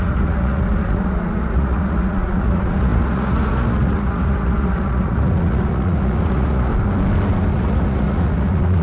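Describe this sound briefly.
Walkera QRX350 Pro quadcopter's brushless motors and propellers droning steadily in flight, heard close up through its onboard camera, the pitch shifting a little as it manoeuvres.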